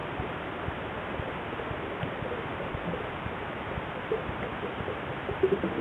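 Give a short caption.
Steady, muffled water noise picked up underwater in a pool, with a few faint short blips.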